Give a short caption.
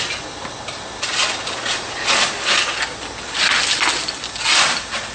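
Chopping on wood: irregular knocks and scraping strokes.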